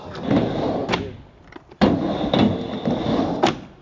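Skateboard wheels rolling up and down a vert ramp, the rumble swelling and fading with each pass, with sharp clacks of the board. The loudest clack comes a little after halfway.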